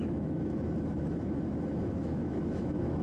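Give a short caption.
Airliner cabin noise.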